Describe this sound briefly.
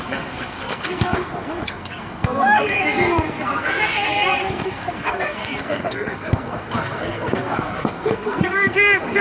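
Players shouting and calling to each other across a field, the voices not close, with scattered sharp thuds in between.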